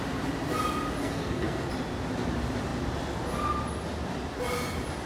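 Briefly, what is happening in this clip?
Long Island Rail Road electric multiple-unit commuter train running past a station platform, with steady wheel-and-rail noise, a few faint wheel squeals and sharp clicks.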